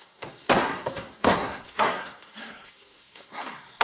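A heavy wooden practice sword and shield knocking against a wooden training post: a series of sharp, hollow knocks, irregularly spaced about half a second to a second apart. Three loud ones come in quick succession in the first two seconds, and another comes near the end.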